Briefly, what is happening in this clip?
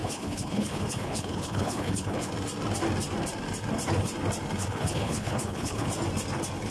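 Fendt 310 tractor engine running steadily under load, heard from inside the cab, as it pulls a John Deere 349 square baler picking up hay. A fast, regular ticking runs over the engine hum.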